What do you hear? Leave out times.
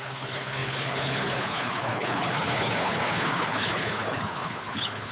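A car drives along a wet road: a steady engine hum.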